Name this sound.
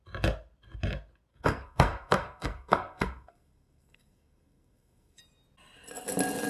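knife chopping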